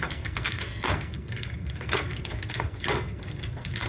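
Rummaging through a bag: an irregular run of rustles, crackles and sharp clicks as packaging is handled. The loudest snaps come about a second, two seconds and three seconds in.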